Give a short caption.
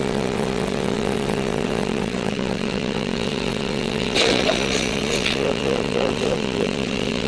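Motorcycle engine idling with a steady, slightly wavering note.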